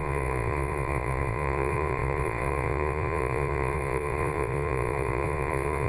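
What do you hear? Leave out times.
Motorcycle riding at a steady highway speed: a constant drone of engine and wind noise that does not change.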